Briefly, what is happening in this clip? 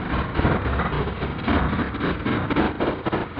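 Dense noise from an experimental sound performance: a low hum under rapid crackling that slowly fades.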